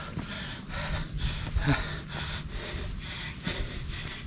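A hiker breathing hard, in a quick series of breaths, while climbing a steep trail on foot: out of breath from the uphill effort.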